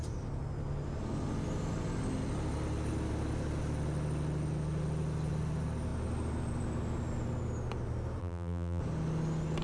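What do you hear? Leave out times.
Caterpillar 6NZ inline-six diesel with a stage 1 turbo, pulling a semi truck at highway speed, heard inside the cab.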